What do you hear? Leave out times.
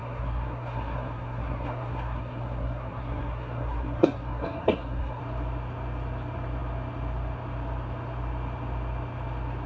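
Steady appliance hum in a kitchen, broken by a few sharp knocks of cookware on an electric stove.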